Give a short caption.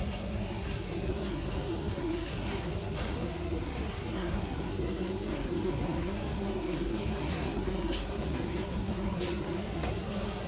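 Steady hum of a stationary SMRT C151 (Kawasaki) metro car's air-conditioning and onboard electrical equipment, with two steady low tones and no traction motor running.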